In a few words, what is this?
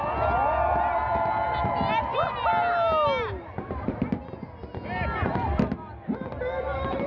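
crowd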